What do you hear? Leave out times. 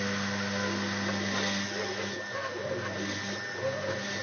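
Sphinx CNC router carving MDF: the spindle holds a steady high whine while the stepper motors whine in rising and falling pitches as the axes change speed, over a low hum that cuts in and out.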